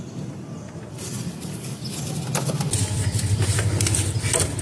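Wrench on the belt tensioner and the drive belt being worked off the engine's pulleys: faint scraping at first, then a quick rattling with a couple of sharp clicks in the last two seconds.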